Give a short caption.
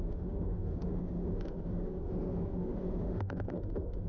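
Cyclocross bike ridden hard over rough off-road ground: a loud, steady rumble of tyres and wind, with occasional sharp knocks and rattles.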